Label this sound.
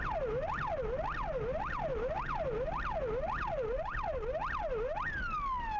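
police siren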